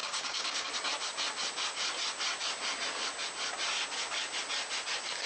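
Rubber eraser scrubbing pencil lines off cardstock in quick, even back-and-forth strokes; faint.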